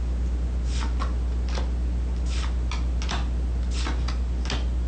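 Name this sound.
playing cards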